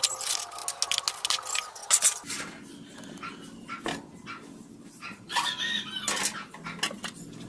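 A metal trowel scraping and slapping through wet cement mix, a quick run of gritty scrapes that stops about two and a half seconds in. After it comes a low hum, with a short animal whine about six seconds in.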